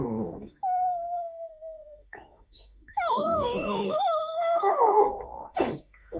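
Whippet puppies vocalizing while play-wrestling: a long falling whine about a second in, then longer spells of wavering, pitched howl-like calls.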